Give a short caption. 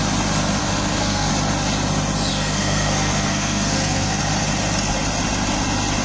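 Kubota Neostar B2441 mini tractor's three-cylinder diesel running steadily under load, its PTO-driven rotary tiller churning through flooded paddy mud during puddling.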